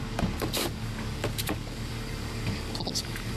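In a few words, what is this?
electric ratchet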